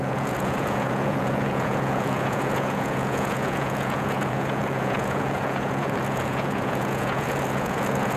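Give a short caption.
Sea-Doo Spark 90 HO ACE jet ski's three-cylinder engine running steadily at speed, a constant drone under wind and spray rushing past the microphone.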